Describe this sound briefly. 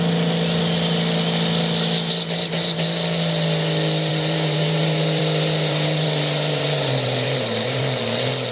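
Diesel pro stock pulling tractor running at full throttle under load while dragging the weight-transfer sled, with a steady high whistle over the engine note.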